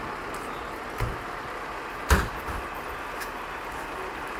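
A fire truck's cab door is slammed shut about two seconds in, with a duller thump a second earlier. Both sound over the steady rumble of the truck and the street.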